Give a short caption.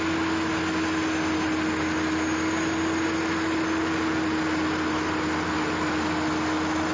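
Log truck engine running loud and steady at high speed.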